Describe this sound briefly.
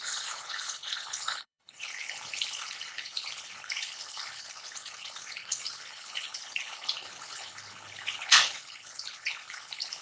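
Beef karahi gravy sizzling and bubbling in a metal karahi as it is fried down with added beef stock and stirred with a wooden spatula.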